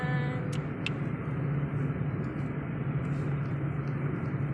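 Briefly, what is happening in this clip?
Engine and tyre noise inside a moving car's cabin: a steady low drone with road hiss at an even level.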